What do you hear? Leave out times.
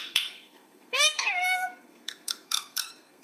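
Alexandrine parakeets calling.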